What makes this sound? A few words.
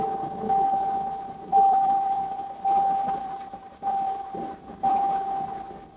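tongue drum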